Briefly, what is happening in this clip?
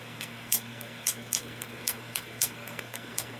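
A round stone scraped along the edge of a small Flint Ridge flint biface, abrading the edge: long runs of rapid scratchy clicks, with single sharper ticks between the runs.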